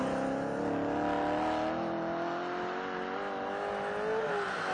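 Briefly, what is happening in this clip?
Engines of a BMW E92 M3 and the car chasing it, growing from faint to loud as they accelerate hard toward the listener.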